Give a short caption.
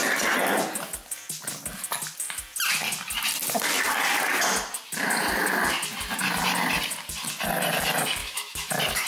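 Small dogs growling and snarling at each other in several bursts as they scuffle over a toy, a squabble over who is in charge.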